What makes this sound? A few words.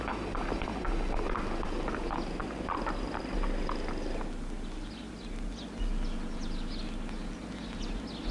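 birds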